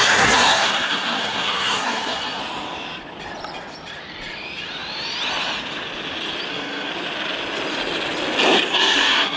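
Tekno ET48 2.0 RC truggy at speed on asphalt, its Castle 1520 1650kv brushless motor and drivetrain running with a high whine on 6S with a 17-tooth pinion. The whine is loudest and falls in pitch as the truck passes close at the start, dies back, climbs again midway, and near the end dips sharply and comes back up in a short loud swoop.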